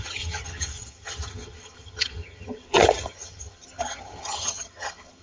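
A sharp plastic snap about two and a half seconds in as the lid is pulled off a plastic tub, with a smaller click just before it, amid faint rustling and handling.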